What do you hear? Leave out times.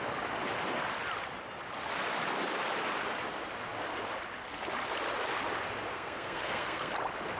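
Small waves breaking and washing up a sandy beach.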